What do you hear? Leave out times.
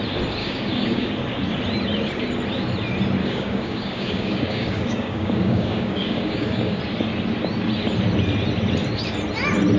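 Outdoor ambience of many small birds chirping over a steady low background hum.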